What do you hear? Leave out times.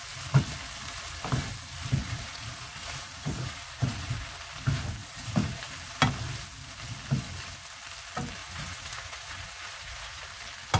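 Sweet potato stems sizzling as they stir-fry in a frying pan, tossed with a wooden spatula. A steady hiss runs under irregular knocks and scrapes of the spatula against the pan.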